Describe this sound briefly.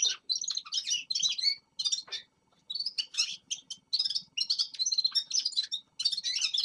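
Several caged finches singing and twittering in a dense, rapid, high-pitched jumble.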